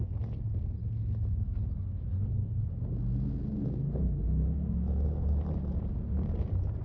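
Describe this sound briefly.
Off-road vehicle's engine running while driving a rough dirt trail, its pitch rising and falling with the throttle, with wind buffeting the microphone.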